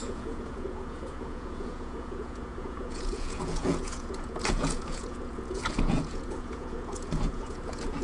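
Scattered light clicks and taps of small objects being handled at a desk, irregular and thicker in the second half, over a steady low hum.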